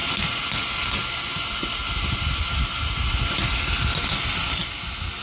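Half-dollar coins clinking as they are pushed off a K'nex coin pusher's plastic bed and drop into the catch tray: a handful of sharp clicks at uneven intervals, over the low rattle of the pusher mechanism running.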